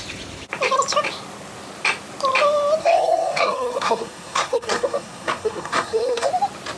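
Kitchen knife cutting a rope of boba dough into pieces on a plastic cutting board, a short tap about every third of a second, while a person hums a wandering tune.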